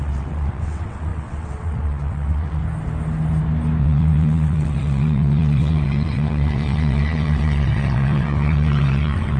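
A motor's steady low hum, growing louder about three and a half seconds in and then holding steady.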